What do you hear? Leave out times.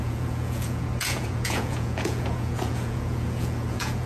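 Metal ladles clanking and scraping against a large metal wok as rice noodles and vegetables are tossed and mixed. The clinks come irregularly, in little clusters, over a steady low hum.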